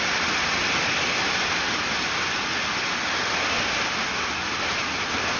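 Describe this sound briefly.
Vehicle driving at speed on an open road, heard from an outside-mounted camera: a steady rush of wind and road noise.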